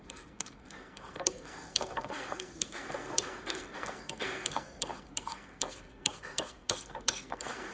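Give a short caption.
Metal fork scraping and tapping on a ceramic plate while mashing and pushing soft avocado together.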